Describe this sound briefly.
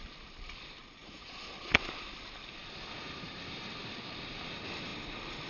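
Sea water sloshing and splashing around a sea kayak paddled close beside rock.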